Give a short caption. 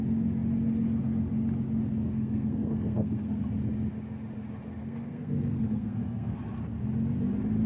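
Nissan GT-R R35's twin-turbo V6 running at a steady idle.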